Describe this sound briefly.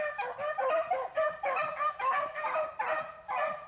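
Beagles baying as they run a rabbit.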